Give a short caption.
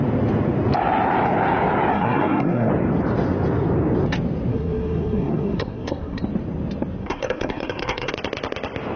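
A string of military sounds.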